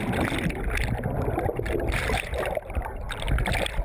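A sudden splash as the camera goes into the lake, then loud, uneven churning and bubbling of water heard from underwater.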